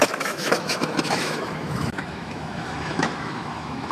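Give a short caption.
Skateboard on concrete: wheels rolling.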